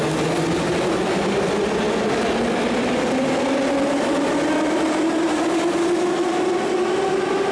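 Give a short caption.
Metro train pulling out of the station. Its traction motors whine in a pitch that climbs steadily as it speeds up, over the noise of the cars rolling along the track.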